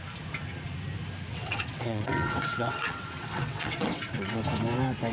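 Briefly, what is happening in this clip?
Rusted steel exhaust pipe and muffler being worked loose from under a jeep: scattered metal knocks and clinks.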